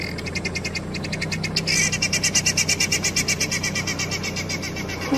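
A bird's rapid chattering call: a fast run of sharp high notes, about nine a second, that swells and then fades. A short low voiced sound comes near the end.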